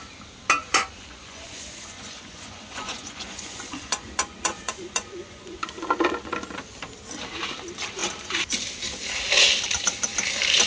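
A wire-mesh skimmer clinking and scraping against a steel frying pan and a plate as fried goja are lifted out of the hot oil, with scattered sharp clinks. The oil sizzles, louder near the end.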